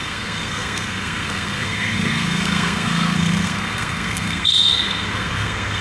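Birds chirping in the background, with one loud, short, high chirp about four and a half seconds in, over a low hum that swells and fades in the middle.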